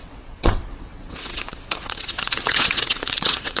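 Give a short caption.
Scattered light clicks and taps.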